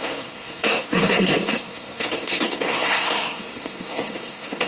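Hot oil sizzling steadily in a steel kadhai, with metal-on-metal clinks and scrapes as a slotted steel spoon lifts deep-fried fritters out of the pan onto a steel plate. The sharpest clink comes about a second in, followed by a quick cluster of clinks and a few more later.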